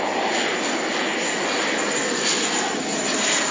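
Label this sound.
turboprop airplane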